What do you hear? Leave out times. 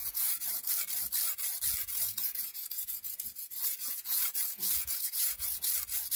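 Steel knife blade stroked quickly back and forth on a whetstone, a steady run of scraping strokes to sharpen its edge.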